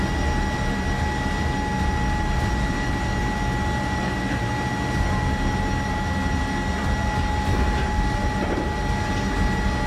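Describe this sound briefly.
Steady aircraft turbine whine over a loud rush of noise, with a few faint metallic clanks as loading ramps are handled.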